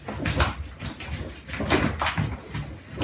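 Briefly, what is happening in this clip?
A handful of short swishes and rustles as a resistance band tied to a door is pulled hard and let back, with bare feet shifting on a wooden floor.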